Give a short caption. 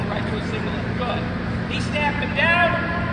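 A steady low hum runs throughout, with people's voices talking at times.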